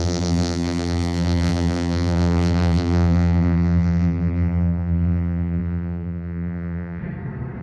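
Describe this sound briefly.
Delta twin-engine jet airliner climbing out and flying overhead.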